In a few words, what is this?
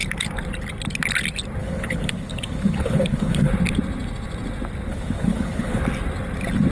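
water splashing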